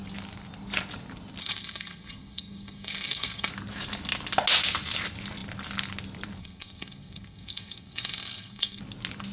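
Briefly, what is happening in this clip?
Clear slime packed with plastic pony beads squeezed and kneaded by hand, giving irregular crackling and clicking with a few louder pops.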